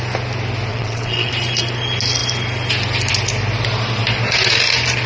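Coins clinking as they are handled on a counter, with a dense half-second rattle about three-quarters of the way through, over a steady low hum.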